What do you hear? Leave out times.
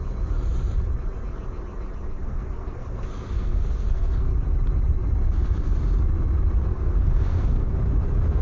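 Wind and road rush from an electric hub-motor e-bike riding at high speed, around 44 mph.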